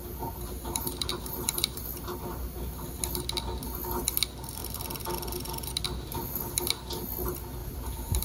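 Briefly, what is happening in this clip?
Opened 1.8-inch hard drive of an iPod Classic 6th generation 120 GB, its read/write head seeking.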